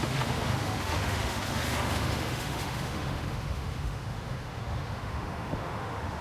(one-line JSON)
{"title": "wülfrath, oberdüssler weg, düsselbach", "date": "2008-06-24 22:58:00", "description": "frühjahr 07 nachmittags - fluss der noch kleinen düssel unter autobahnbrücke nahe strasse\nSpring 2007 in the late afternoon. The peaceful gurgling of a small river appearing under a long highway bridge nearbye a street\nproject - :resonanzenen - neanderland soundmap nrw - sound in public spaces - in & outdoor nearfield recordings", "latitude": "51.28", "longitude": "7.08", "altitude": "178", "timezone": "Europe/Berlin"}